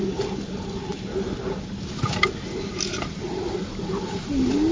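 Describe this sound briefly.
Sticks and kindling being handled and laid into an open wood fire.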